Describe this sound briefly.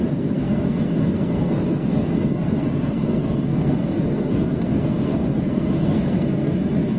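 Steady cabin rumble of a Boeing 737-800 rolling on the ground, its twin CFM56 turbofans running at a constant low setting.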